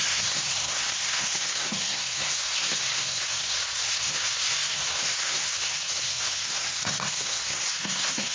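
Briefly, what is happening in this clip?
Shredded chicken stir-fry with torch ginger flower sizzling steadily in hot oil in a wok.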